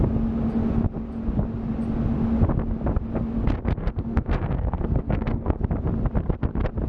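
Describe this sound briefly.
Strong wind buffeting the microphone over the steady hum of a tugboat's engines running.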